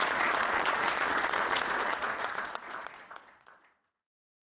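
Audience applauding, the clapping fading out to silence about three and a half seconds in.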